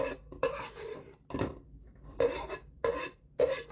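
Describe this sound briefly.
Metal spoon scraping and knocking against a metal wok, scooping mixed vegetables out into a pot of rice.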